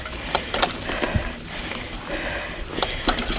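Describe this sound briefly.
Trek Marlin 7 hardtail mountain bike ridden along a dirt trail: tyres rolling over dirt and leaf litter, with frequent irregular clicks, knocks and rattles of the bike over bumps.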